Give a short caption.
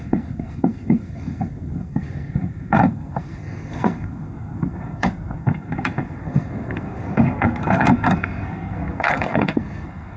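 Phillips screwdriver backing out the two screws that hold a Mazda 5's tail light.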